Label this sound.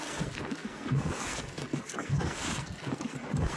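rowboat oars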